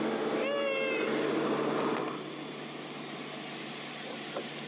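A long-tailed macaque gives one short, high-pitched, meow-like call about a second in, falling slightly in pitch. Under it a steady hum stops with a click about two seconds in.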